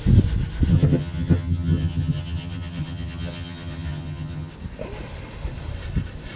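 A hand scrubber worked back and forth on a metal car exhaust tip coated in toilet-cleaner gel, agitating ground-in dirt and carbon. Brisk scrubbing strokes for the first two seconds or so, then softer, steadier rubbing.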